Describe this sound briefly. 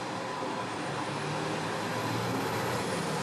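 A steady rushing noise.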